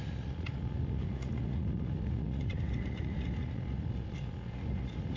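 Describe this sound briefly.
Steady wind rumble buffeting the microphone, with a few faint clicks from the tip-up's spool being turned by hand.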